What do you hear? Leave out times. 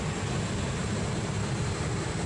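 Rolls-Royce Derwent 8 centrifugal-flow turbojet running at power: a loud, steady jet roar with a high whine that climbs slowly in pitch.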